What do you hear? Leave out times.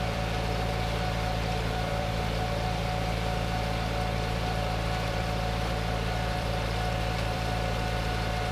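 Tractor diesel engine running steadily at working speed, driving a PTO-powered Deutz-Fahr KM 22 CR drum mower through standing grass. A constant, even drone with a thin whine on top.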